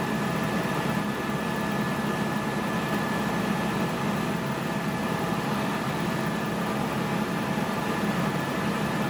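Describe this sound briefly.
Steady aircraft engine drone heard inside the cabin, a loud even rumble with a constant high whine over it.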